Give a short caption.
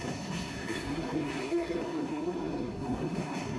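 ICE high-speed train rolling along the platform, its wheels squealing with shifting high screeches over a steady rumble and hum.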